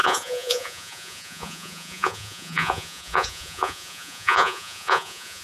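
A utensil clicking and scraping against a frying pan as sliced onions and ginger-garlic paste are stirred in it. About eight sharp knocks come at uneven intervals of roughly half a second to a second, with no sizzle between them.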